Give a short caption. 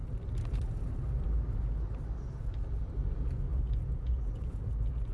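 Steady low rumble of a car driving at road speed, heard from inside the cabin: tyre and engine noise with a few faint ticks.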